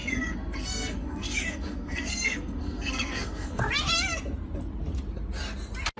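A domestic cat meowing over and over: seven or eight short, high meows, the loudest about four seconds in.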